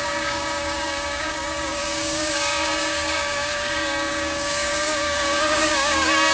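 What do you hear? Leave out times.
Brushless direct-drive motors and rotors of a YXZNRC F09 UH-60 Black Hawk RC helicopter whining steadily in a low hover, with a high rushing hiss over the top.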